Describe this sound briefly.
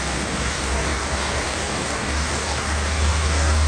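Steady rain falling, a continuous even hiss.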